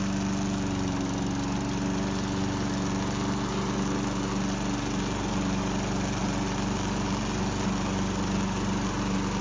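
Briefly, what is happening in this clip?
The flathead Briggs & Stratton Quantum engine of a Husqvarna HU725AWD walk-behind mower runs steadily at mowing speed, shortly after a cold start.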